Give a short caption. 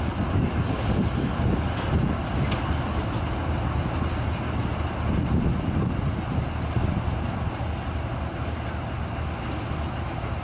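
KiwiRail DX-class (GE U26C) diesel-electric locomotives running, a steady deep engine rumble as they move slowly through the yard, easing a little quieter as they draw away.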